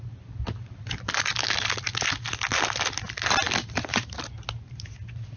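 Foil Pokémon booster pack wrapper crinkling as it is pulled and torn open by hand. The crinkling runs densely from about half a second in and fades to faint crackles near the end.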